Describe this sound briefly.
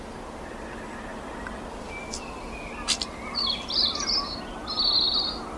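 Small birds chirping and singing in short, scattered phrases over a faint steady background noise.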